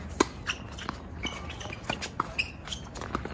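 Tennis rally on a hard court: a series of sharp pops from the ball striking racquets and bouncing, the loudest a close backhand hit just before the end.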